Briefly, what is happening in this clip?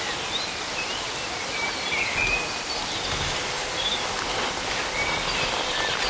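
Small birds chirping and calling.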